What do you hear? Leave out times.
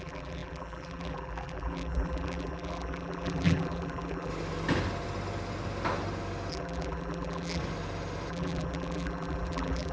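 Iveco Acco side-loader garbage truck's diesel engine running at a steady low rumble, growing louder as it drives up and stops alongside. Several sharp clanks and knocks come from its bin-lifting work along the street.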